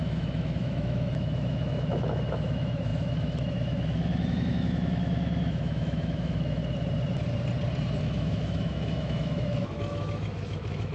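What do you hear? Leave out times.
Harley-Davidson Street Glide's V-twin engine running as the motorcycle rides along the road, with wind and road noise.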